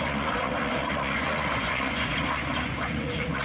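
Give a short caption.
Sany SY225 excavator's diesel engine running under load as its bucket digs into a pile of broken rock and dumps it into a tipper truck's steel bed, with frequent clattering and banging of stones throughout.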